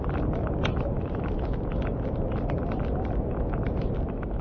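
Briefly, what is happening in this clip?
Mountain stream in flood, muddy water rushing over boulders: a loud, steady roar, with many small sharp ticks scattered through it.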